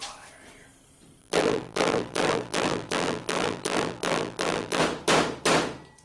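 A body pick hammer taps a high spot down on the 1977 Camaro's steel hood panel. There are about a dozen even, quick strikes, roughly three a second, starting about a second in, and the panel rings low under each blow.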